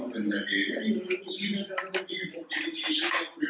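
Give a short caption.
Voices talking in the background, with occasional light taps and rubbing as hands press a sheet of dough flat in an aluminium baking tray.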